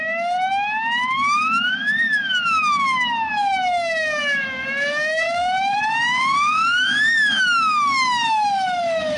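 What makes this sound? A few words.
ambulance siren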